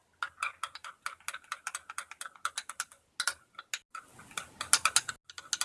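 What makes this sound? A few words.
spoon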